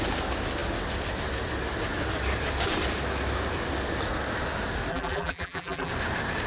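Steady low rumble of distant road traffic. Near the end comes a quick run of high, thin chirps, about eight a second.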